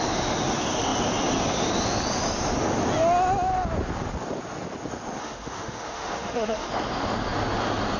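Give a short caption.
Snow tube being towed along the snow by a tube-tow lift: a steady rushing noise, over which long whistling tones slowly glide up and down in pitch.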